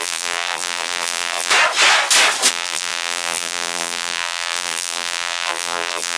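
Loud, heavily distorted meme-edit audio: a dense run of harsh crackling bursts, several a second, over a hissy wash of noise.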